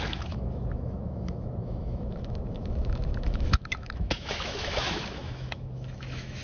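A hooked bowfin splashing at the water surface beside the boat hull, with scattered clicks and a sharp knock about three and a half seconds in, over a low steady hum.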